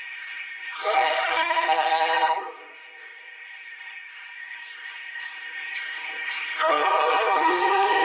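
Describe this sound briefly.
MBTA commuter rail cab-car air horns sounding a multi-note chord.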